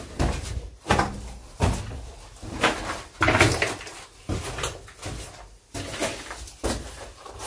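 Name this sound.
footsteps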